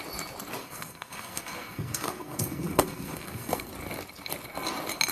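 Soft crunching of soup crackers being chewed, with scattered small clicks and a louder burst of sound near the end.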